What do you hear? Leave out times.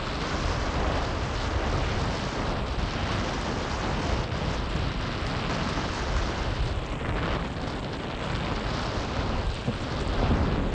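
Strong wind buffeting a camera microphone while windfoiling: a loud, steady rushing rumble that rises and falls in gusts.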